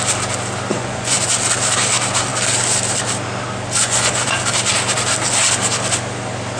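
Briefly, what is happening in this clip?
Paintbrush scrubbing soapy water over the valve ports and chambers of a cast-iron Ford Model A engine block, a run of short swishing strokes, to leak-test it for bubbles.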